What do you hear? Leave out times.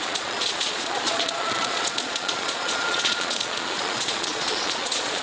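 Dry straw and grass burning, a dense, steady crackling made of many fast little pops.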